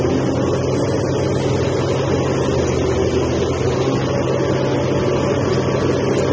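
Liebherr R 984C crawler excavator's diesel engine running steadily under load while its bucket digs into the soil; an even, unchanging drone.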